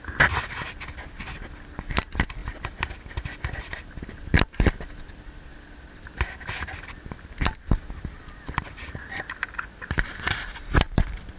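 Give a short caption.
Chairlift running past a lift tower.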